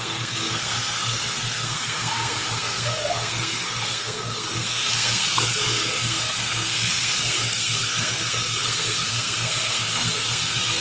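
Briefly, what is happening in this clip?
Chicken pieces sizzling on a ridged grill pan over a portable gas stove: a steady hiss, with a few sharp ticks.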